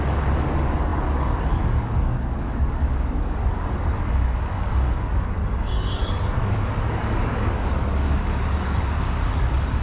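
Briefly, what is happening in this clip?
Car engine and road rumble heard from inside a car driving in slow city traffic.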